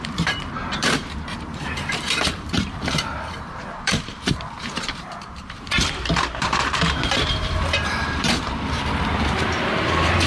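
Sharp metal clanks and clicks from a Northwest Quik Pull lever post puller and its chain being worked on a steel fence post. There are about five loud clanks a second or two apart, with a quick run of lighter clicks in between. The post, held in a large concrete footing, is not coming out.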